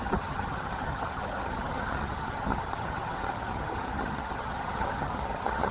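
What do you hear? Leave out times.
Yaesu FRG-7 shortwave receiver's loudspeaker giving a steady hiss of static as the main tuning dial is turned, with no station coming through. The owner suspects a fault in the receiver's front end.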